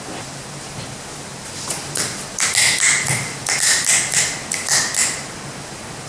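A person snapping their fingers over and over, about a dozen sharp snaps in quick, uneven succession over roughly three seconds, starting about one and a half seconds in.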